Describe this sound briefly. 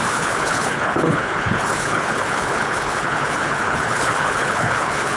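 Aluminium foil crinkling and crackling as it is wrapped by hand around potatoes, over a steady hiss.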